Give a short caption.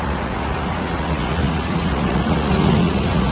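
Steady outdoor background noise.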